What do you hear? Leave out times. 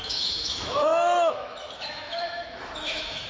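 Indoor basketball game sounds in a gym: a basketball bouncing on the hardwood court and spectators talking nearby.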